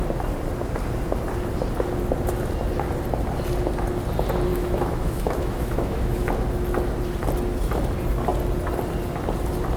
Montreal: Bonaventure Metro to Centre Bell - Bonaventure Metro to Centre Bell
equipment used: Ipod Nano with Belkin TuneTalk
Up the escalators towards Centre Bell
QC, Canada, 9 February 2009